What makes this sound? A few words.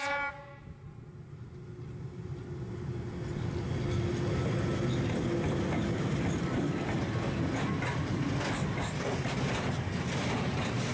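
freight train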